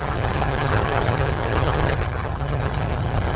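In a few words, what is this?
boat engine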